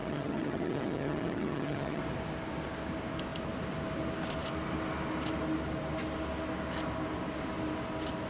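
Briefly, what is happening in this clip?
Steady airport apron noise: the hum and whine of aircraft and ground vehicles.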